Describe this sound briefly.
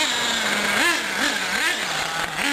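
Radio-controlled off-road cars racing on a dirt track, their motors whining up and down in pitch again and again as they accelerate and brake through the turns. Several cars are heard at once.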